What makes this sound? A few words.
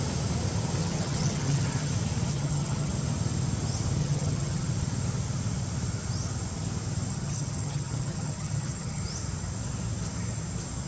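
vehicle engine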